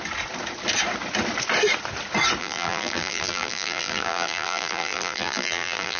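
A patty frying in hot oil in a pan, sizzling with irregular sharp crackles and pops; the loudest pop comes about three quarters of the way through.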